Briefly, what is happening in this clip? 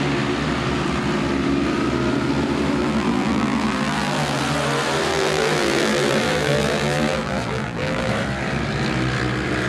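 Several speedway quad bikes' engines revving and racing together, a mix of engine notes rising and falling in pitch as the riders accelerate and ease off.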